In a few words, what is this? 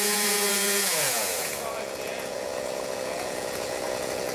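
chainsaw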